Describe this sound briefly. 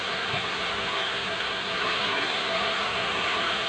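Sawmill band saw running steadily and ripping planks from a pulai log: a continuous machine noise with two steady held tones.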